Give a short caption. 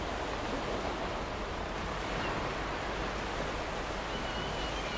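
Ocean waves washing gently onto a shore: a steady hiss of surf that swells and eases with each wave.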